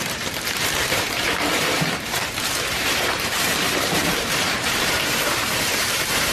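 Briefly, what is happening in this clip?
A clear plastic bag crinkling and rustling continuously as hands pull a doll out of it, in a dense run of small crackles.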